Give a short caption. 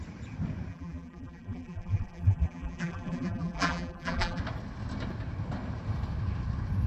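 Garbage truck working at the kerb.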